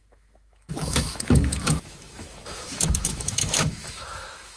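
Knocks, scrapes and clatter of someone climbing out of the back of a pickup truck and handling its diamond-plate aluminium panel. They come in two bursts, about a second in and again about three seconds in, with a few sharp bangs.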